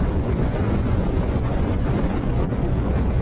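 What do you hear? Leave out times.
Steady wind rush on the microphone and road noise from a motorcycle cruising at about 100 km/h on a wet road.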